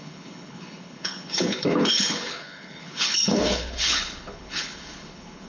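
A 6.7 Cummins crankshaft being lifted out of its cast-iron engine block, clanking against the block with ringing metallic clinks. The clinks come in two clusters, about one and a half and three and a half seconds in.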